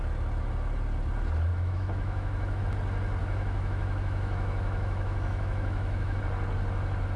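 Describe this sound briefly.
A single-engine propeller aircraft's engine runs steadily, heard from inside the cockpit.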